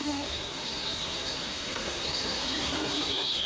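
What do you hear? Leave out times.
Summer forest ambience: insects buzzing close by in a wavering, on-and-off drone, with small birds chirping in short high calls throughout.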